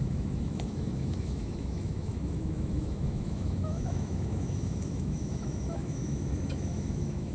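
Outdoor background noise: a steady low rumble, with a faint thin high-pitched tone that comes and goes in the second half.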